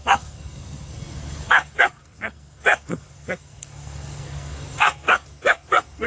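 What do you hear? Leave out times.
Siberian husky barking at a hedgehog: short, sharp barks in quick runs of several, with pauses between the runs.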